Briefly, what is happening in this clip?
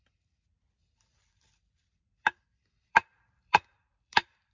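A wooden baton striking the spine of a Bear Forest Knives Woods Butcher, an 80CRV2 steel fixed-blade knife, to drive it down through wood in subzero cold.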